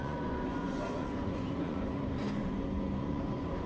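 Istanbul T1 tram running, heard from inside the car: a steady rumble, with a thin steady whine and a second whine that slowly falls in pitch.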